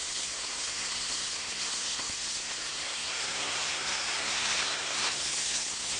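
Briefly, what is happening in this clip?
Plasma cutter cutting through steel plate.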